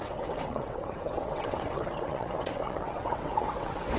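Dry ice bubbling steadily in a bowl of warm water as it turns to carbon dioxide gas.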